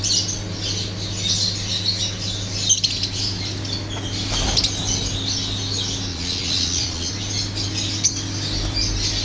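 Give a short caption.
Lovebirds chattering and squawking in a dense, shrill chorus over a steady low hum.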